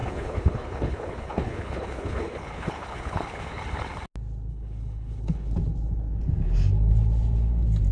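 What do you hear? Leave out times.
Car driving at night: a noisy rush of road and wind noise.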